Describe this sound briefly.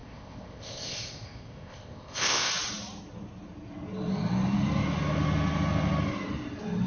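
Dump truck.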